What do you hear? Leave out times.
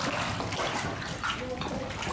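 Water sloshing and splashing as a crowd of crocodiles shifts and swims in a shallow pool.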